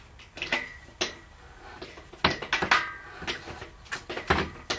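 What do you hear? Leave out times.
Metal clicks and knocks of hands working a clamp on a steel mounting rail while fitting a solar panel's frame.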